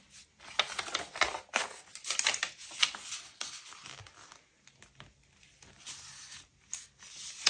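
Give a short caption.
Paper being handled for journaling.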